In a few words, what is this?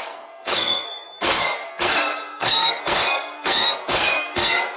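gunshot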